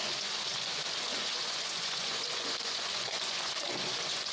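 Chopped onion, tomato and green chilli masala sizzling steadily in hot mustard oil in a pan, with a few small pops and crackles.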